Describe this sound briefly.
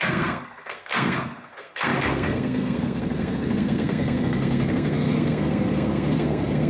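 Ice auger's two-stroke engine cold-starting.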